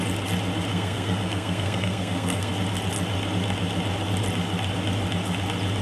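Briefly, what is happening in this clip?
Myford lathe driven by a single-phase electric motor, turning a cut on a bar held in the chuck: a steady hum with a low drone, and faint scattered ticks.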